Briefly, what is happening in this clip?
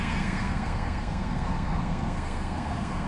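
Lorry engine running steadily at low speed as the truck creeps forward, a constant low rumble heard from inside the cab.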